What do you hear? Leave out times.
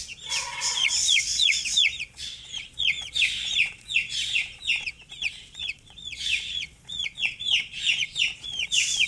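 A flock of baby chicks peeping.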